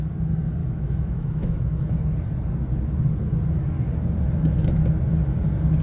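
Steady low mechanical hum of a rooftop HVAC unit running, with a few light clicks about four and a half seconds in as an access door is handled.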